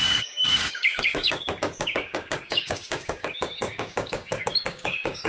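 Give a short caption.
A small metal hand trowel scraping and tapping over a bed of fine sand in quick, irregular strokes, with birds chirping behind it. A quick chirping trill comes first.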